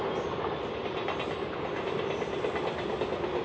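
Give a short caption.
Incheon Subway Line 1 electric multiple unit moving slowly over the turnback tracks: a steady hum with a few light clicks of wheels over rail joints.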